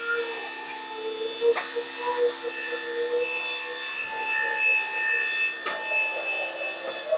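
Powered drive of an AmeriDeck tilting truck-bed loader running under load as it lifts a strapped motorcycle up into a pickup bed. It makes a steady whine with metal rubbing and grinding, then cuts off at the end.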